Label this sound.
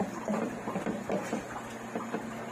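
spatula stirring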